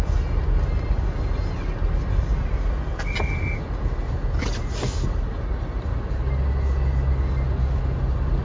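Steady low rumble of a 2021 Toyota Tacoma's engine and BFGoodrich KO2 all-terrain tires, heard inside the cab while driving in four-wheel drive through about three inches of fresh snow.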